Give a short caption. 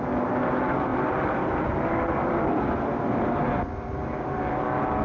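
Engines of several racing cars lapping a road course, their overlapping tones slowly rising and falling in pitch as they speed up and slow down.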